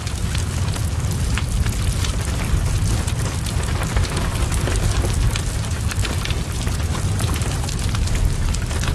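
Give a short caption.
Heavy rain falling steadily, with many small drop ticks and crackles over a continuous low rumble from a large fire burning a car.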